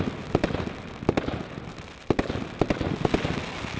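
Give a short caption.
Grand Slam GS2352GB firework firing.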